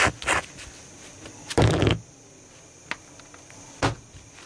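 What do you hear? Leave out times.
A metal nut and tools handled on a wooden surface: scattered knocks and clicks.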